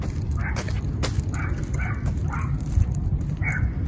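Bull terrier whining in about five short, high cries spread through a few seconds, with a few sharp clicks over a steady low rumble.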